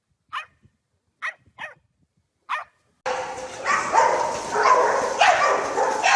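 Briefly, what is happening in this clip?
A dog making a weird, drawn-out wavering vocal noise in two long stretches. After a stretch of near silence with a few faint clicks, loud water splashing follows from dogs thrashing in a pool.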